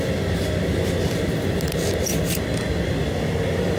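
Steady low hum of workshop background noise, with a few light clicks and ticks about two seconds in.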